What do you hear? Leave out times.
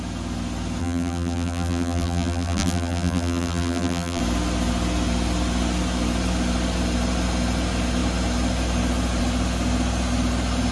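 Steady hum of an electric motor.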